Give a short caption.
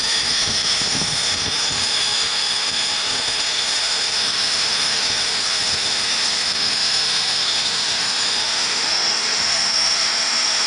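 Handheld electric marble cutter with a diamond blade cutting through a marble strip: a steady high whine over a grinding noise.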